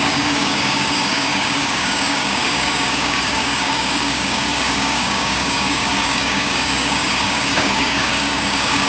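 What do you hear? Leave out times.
Sawmill band saw running steadily, a constant motor hum under the hiss of the blade as boards are fed through and cut.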